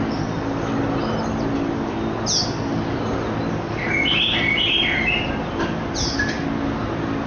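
Birds calling: two short, sharp whistles sliding downward, about four seconds apart, with a burst of loud chattering notes lasting about a second between them.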